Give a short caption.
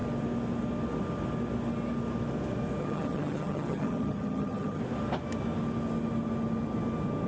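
Cabin noise inside a CRJ-900 regional jet on approach: the steady roar of airflow and its rear-mounted General Electric CF34 turbofan engines, with a low hum that comes and goes and a faint high whine.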